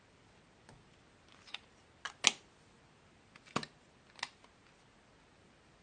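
About seven short, sharp plastic clicks and taps, the loudest about two and a half seconds in, from pencil lip balm sticks and caps being handled.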